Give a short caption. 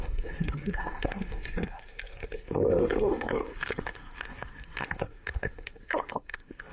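Water sloshing and gurgling in irregular swells, with scattered short clicks and knocks.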